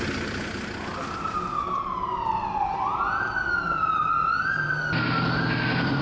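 Fire engine siren wailing. Its pitch falls, swoops back up, wavers, then slides slowly down. About four and a half seconds in, a louder vehicle rumble cuts in suddenly under it.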